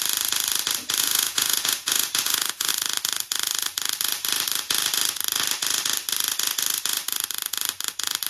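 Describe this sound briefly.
Tesla coil arcing: a dense, rapid crackle of electric sparks, bright and hissy, running continuously with uneven dips in loudness.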